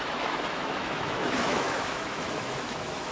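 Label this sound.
ocean waves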